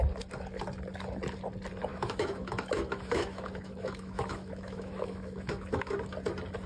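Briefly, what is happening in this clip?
Cane Corso eating a wet mash from a stainless steel bowl: continuous wet lapping and chewing with frequent small clicks. A steady low hum runs underneath.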